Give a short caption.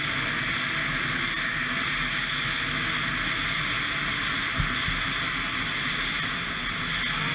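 Ski-Doo MXZ 600 X-RS snowmobile's two-stroke engine running steadily under way, its pitch wavering only slightly, with a few small knocks.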